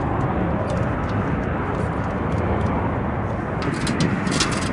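Steady running noise of jet aircraft on the flight line, with a few light clicks and clinks about four seconds in.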